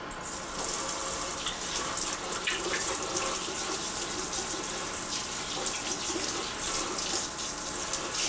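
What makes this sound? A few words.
water tap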